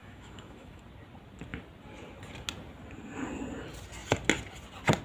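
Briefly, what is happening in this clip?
Trading cards being handled and swapped in the hands: a soft sliding rustle of card stock and a few sharp flicks and taps.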